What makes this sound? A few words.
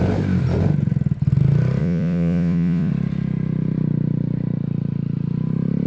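mini bike engine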